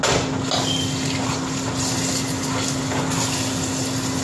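Two sharp knocks of a cooking utensil against a stainless steel pot, the first the louder, then the soft scraping of grated carrots being stirred in hot oil over a steady low hum.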